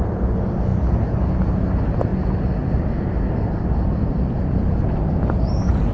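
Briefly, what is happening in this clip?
Outdoor walking ambience: a steady low rumble.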